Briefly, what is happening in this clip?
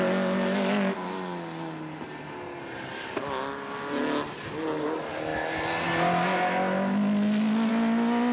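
Rally car engines revved hard on a tarmac stage, pitch climbing and dropping again and again through gear changes and braking.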